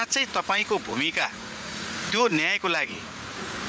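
A man talking in Nepali, with a short pause in the speech about halfway through, over the steady noise of road traffic, with motorbikes and cars going by on the street.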